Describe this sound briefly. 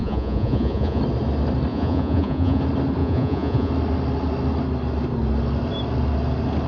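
Heavy earthmoving machine's diesel engine running under load, its revs rising and falling.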